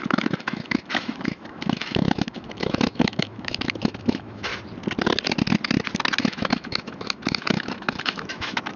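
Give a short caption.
Hammer tapping a chisel along the old caravan sunroof's plastic frame: an irregular run of sharp taps and cracks as the brittle plastic and its adhesive seal snap away.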